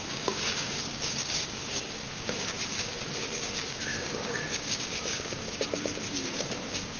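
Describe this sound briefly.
Cotton vape wick being rolled and twisted between fingertips: soft, irregular rubbing and scratching.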